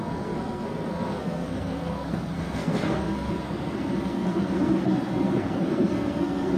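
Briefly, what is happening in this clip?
Diesel engines of a crawler excavator and dump trucks running steadily, with a constant high whine over the engine sound.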